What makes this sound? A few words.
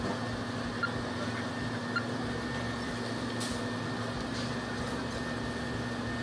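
self-checkout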